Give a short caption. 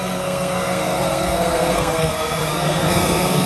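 Electric lift motors and propellers of a Titan Cobra quadplane VTOL drone in hover, a buzz of several wavering tones from the props running at slightly different speeds, growing steadily louder as it comes down and lands.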